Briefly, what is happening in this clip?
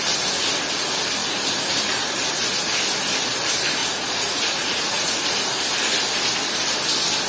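Heavy rain pouring steadily, with a few sharper drips or splashes now and then.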